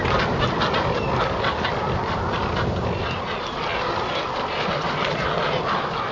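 Chorus of many waterbirds calling at once in a nesting colony of herons, egrets, spoonbills and cormorants: a continuous mix of short, overlapping calls.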